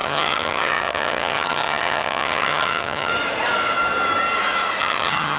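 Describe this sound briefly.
Crowd of spectators shouting and cheering continuously, many voices overlapping at a steady loud level.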